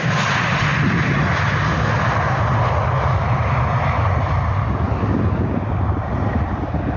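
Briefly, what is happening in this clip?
Airbus A320-family airliner's twin jet engines running at takeoff power during the takeoff roll, a loud roar.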